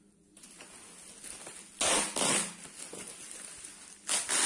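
Packing tape and bubble-wrap plastic being torn open on a parcel: two loud ripping tears about two seconds in, then three more in quick succession near the end.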